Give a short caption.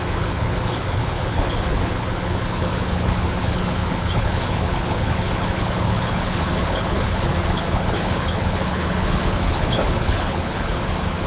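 Bus in motion heard from inside the passenger cabin: steady engine drone and tyre and road noise at highway speed.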